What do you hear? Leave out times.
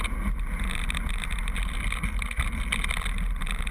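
Wind rushing over a mountain bike's on-board camera microphone as it rolls downhill, with tyres crunching over a gravel and stone track and a constant patter of small rattles from the bike.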